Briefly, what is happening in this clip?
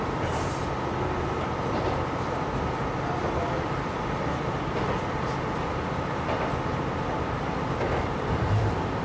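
Diesel railcar running along the line, a steady engine drone with wheel and rail noise, heard from inside the car, with occasional faint clicks.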